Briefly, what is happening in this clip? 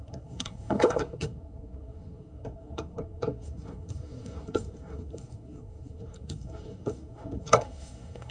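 A nut being tightened onto a bolt by hand with a combination wrench while a screwdriver holds the bolt head.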